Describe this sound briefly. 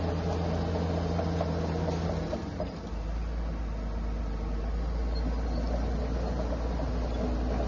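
Komatsu D41P crawler bulldozer's diesel engine running steadily and loud.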